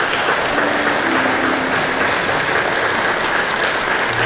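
Audience applauding, a dense, steady round of clapping from a crowd.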